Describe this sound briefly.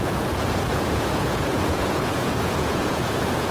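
Floodwater of Taughannock Creek rushing steadily after heavy rain.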